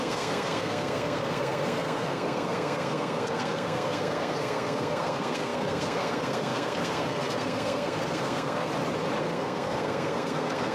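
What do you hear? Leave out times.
Demolition excavator running steadily under load as its hydraulic crusher jaws break up concrete.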